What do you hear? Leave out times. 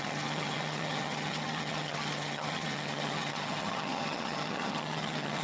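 Vehicle engine and tyres on a gravel road, heard from inside the cab: a steady engine drone over rumbling road noise, the engine note dropping out and returning a few times as the speed changes.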